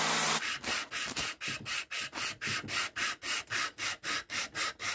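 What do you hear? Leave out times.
An angle grinder with an abrasive disc grinding into a wooden axe handle blank, its motor note shifting as it bites.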